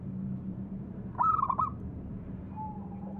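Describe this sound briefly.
Zebra dove (perkutut) cooing.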